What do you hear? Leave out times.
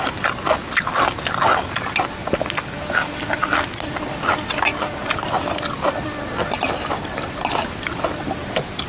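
Close-miked eating: crisp crunching bites and chewing of raw green vegetable stems, many sharp irregular crunches.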